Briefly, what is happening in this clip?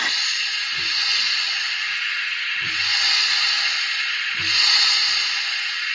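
Scattered clicks, knocks and rubs of brass plumbing fittings being handled and fitted onto copper piping.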